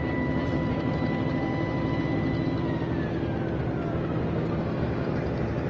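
A steady mechanical drone with strong low hum, carrying a faint high whine that holds one pitch and then slides downward from about halfway through.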